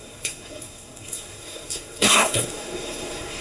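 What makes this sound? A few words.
cough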